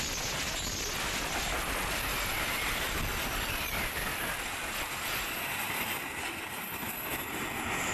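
Passenger train coaches rolling past on the rails: a steady rumble and clatter of wheels, with some thin high squeals. The last coach goes by near the end.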